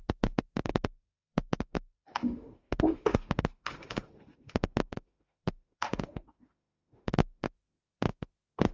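Computer keyboard typing heard over an open conference-call line: irregular runs of quick key clicks. An indistinct voice comes through briefly about two and a half seconds in.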